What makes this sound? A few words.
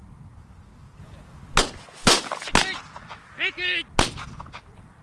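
siren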